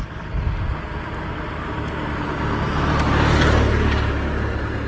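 A motor vehicle passing close by on the road: a low engine hum with tyre and road noise that swells to its loudest about three and a half seconds in and then fades.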